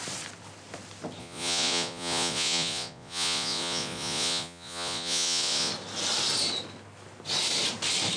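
Bed sheets and a duvet rustling as someone climbs into a bed and settles under the covers, in a string of soft swishes.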